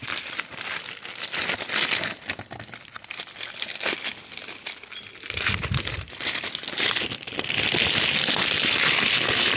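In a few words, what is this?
plastic wrap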